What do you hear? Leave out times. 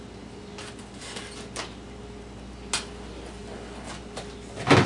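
Cardboard box being opened by hand: a knife scraping and slitting the packing tape with scattered clicks and swishes.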